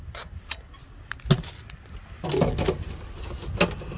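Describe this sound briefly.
Hand tin snips cutting thin perforated aluminum gutter guard: a run of sharp, irregular metallic snips and crinkles.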